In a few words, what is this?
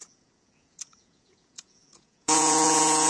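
brush cutter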